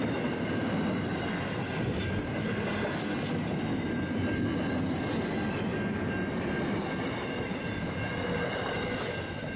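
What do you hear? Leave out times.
Container freight train's flat wagons rolling past, a steady rumble with wheel clatter on the rails and a steady high ringing over it.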